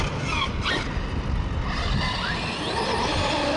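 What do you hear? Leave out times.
Small electric RC monster truck driving: its motor whines up and down in pitch, its tyres scrub on pavement, and wind rumbles on the microphone.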